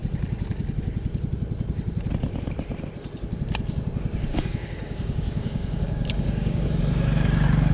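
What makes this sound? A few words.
engine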